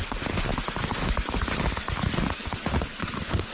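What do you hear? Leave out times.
Boots crunching through fresh powder snow on a walk: a dense, irregular crackle of small crunches over the low thud of each footfall.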